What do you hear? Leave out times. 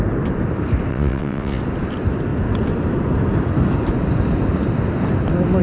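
Steady rushing of surf washing up a sandy beach.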